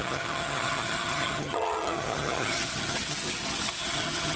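CSX freight train approaching and passing: diesel locomotives rumbling with rattling wheels and cars. A short horn blast sounds about two seconds in.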